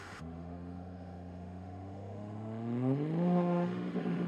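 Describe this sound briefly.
A car engine rising in pitch.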